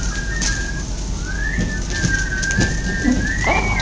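A thin, high whistle holding one pitch, sliding upward about one and a half seconds in and again near the end, with a few soft knocks as a person climbs a stepladder.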